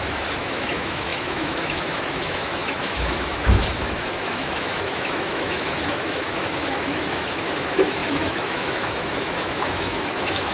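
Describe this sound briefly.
Steady rain falling on leafy foliage.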